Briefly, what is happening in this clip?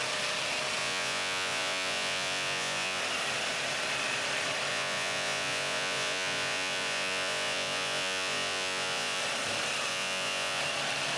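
Four-wheel-drive engine running at a steady, unchanging pitch.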